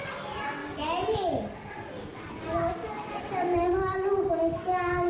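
Young children's voices, unclear speech, with a long drawn-out vocal stretch in the second half that ends shortly before the close.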